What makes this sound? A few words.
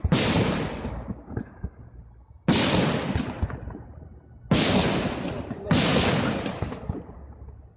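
fireworks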